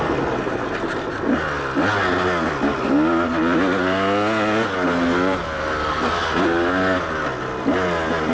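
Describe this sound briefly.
2012 KTM 300XC dirt bike's single-cylinder two-stroke engine under way on a dirt trail, revving up and dropping back over and over as the throttle is worked.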